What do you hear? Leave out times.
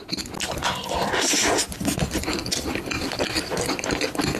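Close-miked eating sounds: chewing and wet mouth clicks from someone eating soft strawberry cream cake.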